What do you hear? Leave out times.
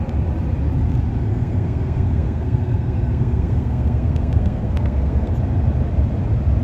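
2012 Ford F-150 engine idling steadily, heard from inside the cab.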